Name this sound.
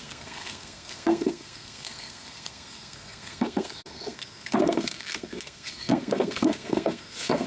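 chopping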